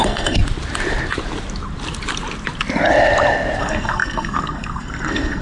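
Water dripping and trickling off a landing net lifted from the water with a carp in it, with a sharp knock about half a second in and a few lighter clicks and rustles of the net.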